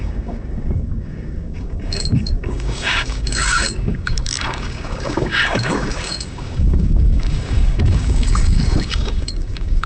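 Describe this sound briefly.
Wind buffeting the microphone and water lapping, with scattered small clicks and rattles from a spinning reel being worked while fighting a hooked redfish.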